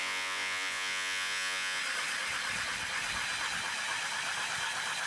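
Cordless drill driving an ice auger into the ice: a steady whir with a hiss.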